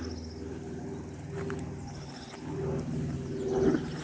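An aircraft passing overhead: a low, many-toned droning hum that holds steady and swells in the last second.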